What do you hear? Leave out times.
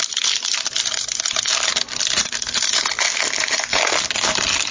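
A 2020 Bowman Chrome trading-card pack wrapper being torn open by hand and crinkled, a dense run of crackling and rustling with sharp clicks.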